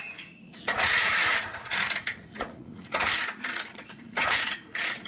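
A TVS XL 100 BS6 moped's kick-starter worked repeatedly, about once a second, cranking the fuel-injected single-cylinder engine without it catching. The injector is not spraying fuel, which the mechanic puts down to a weak battery.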